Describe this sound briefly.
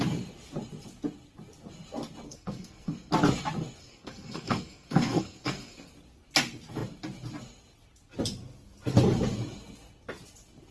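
Irregular knocks, clanks and rattles of furnace sheet metal and parts being handled and pulled apart by hand, with a few sharp clicks.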